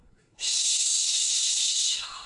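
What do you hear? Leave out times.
A woman's forceful hissed exhalations as a breathing exercise.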